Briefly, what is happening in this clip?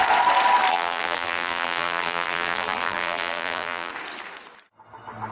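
Theatre audience applauding.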